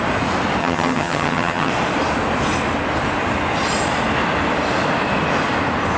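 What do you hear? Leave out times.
A train rolling through a grade crossing: a loud, steady rumble of wheels on rail that holds without a break, with scattered clicks.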